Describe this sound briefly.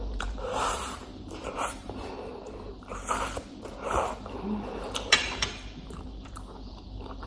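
Slurping spicy noodles off chopsticks in about four short sucking pulls.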